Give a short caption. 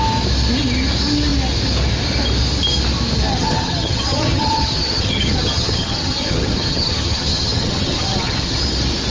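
Glass wind chimes (fūrin) tinkling faintly now and then.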